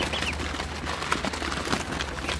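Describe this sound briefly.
A brood of Muscovy ducklings peeping, many short high peeps overlapping one another.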